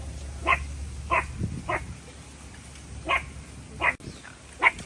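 A dog barking in six short, sharp barks, spaced unevenly, in two bunches of three.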